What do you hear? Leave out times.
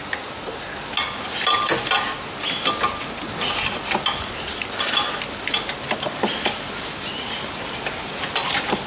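Irregular light clicks, taps and scrapes of a timing-belt cover and nearby engine-bay parts being worked loose and eased down by hand.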